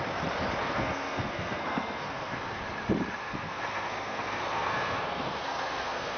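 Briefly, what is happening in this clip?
Heavy trucks with tipper trailers and a car driving past close by, led by a red Volvo tractor unit. Their diesel engines and tyre noise swell and fade as each one passes.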